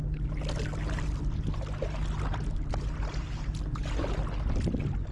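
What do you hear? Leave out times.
A double-bladed kayak paddle dipping and splashing in lake water, stroke after stroke, with a steady low rumble underneath.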